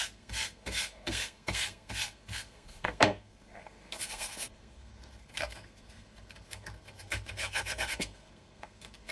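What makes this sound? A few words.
brush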